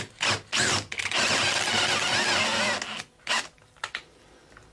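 Cordless drill with a 5/8-inch bit boring forward into a chair mortise, a few short trigger pulses and then a run of about two seconds, the bit crunching through old, hardened hide glue as it clears the joint. A brief last burst follows, then a few light clicks.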